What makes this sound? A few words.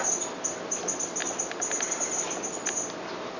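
squeaky toy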